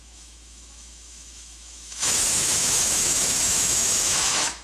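Stovetop pressure cooker whistling: steam blasts out past the vent weight in one loud hiss lasting about two and a half seconds, then cuts off sharply. A faint hiss rising before it marks the pressure building to the whistle.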